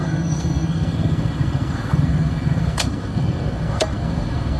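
Butcher's cleaver chopping beef on a wooden chopping block: four sharp chops, one just after the start and three near the end about a second apart. Behind them runs a steady low rumble of street traffic.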